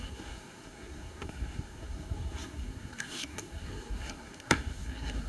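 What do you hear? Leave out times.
Cardboard box being handled and its flaps pulled open: cardboard rubbing and scraping.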